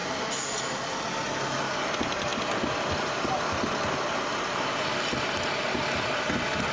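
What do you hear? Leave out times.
LAV III armoured vehicle's diesel engine running steadily, heard from inside the vehicle, with scattered sharp cracks over it.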